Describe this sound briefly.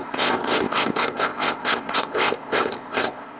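Hand screwdriver turning screws in to fasten a replacement circuit board in an Atwood propane RV water heater's sheet-metal housing.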